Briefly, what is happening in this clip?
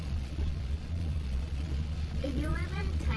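Steady low road and engine rumble inside a moving car's cabin, driving on a rain-wet road.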